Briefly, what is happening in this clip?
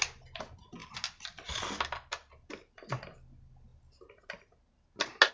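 Scattered clicks and taps of a hex key and small screws against the plastic fuel tank and aluminium housing of a brushcutter engine as it is screwed together. Louder knocks come in a few clusters as the engine is handled and turned over on the workbench.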